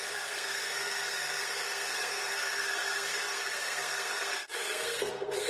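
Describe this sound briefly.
Cordless drill boring through the wall of steel tubing, running steadily under load.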